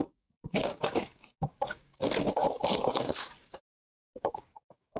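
A sealed cardboard trading-card box being handled and turned in the hands: irregular scraping and crinkling of its wrapper, with a short pause near the end before more rustles.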